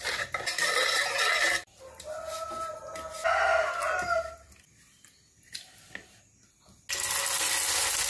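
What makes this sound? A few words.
frying food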